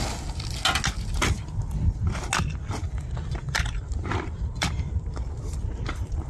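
A mattock digging into dry, stony soil: sharp strikes about once a second, with clods and stones scraping loose between blows.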